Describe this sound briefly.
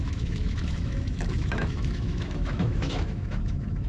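Water sloshing and lapping against a boat's hull over a steady low rumble, with a few sharp knocks.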